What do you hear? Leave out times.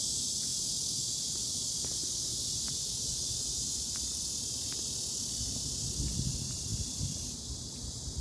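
A chorus of cicadas droning: a steady, loud, high-pitched buzz that hardly varies.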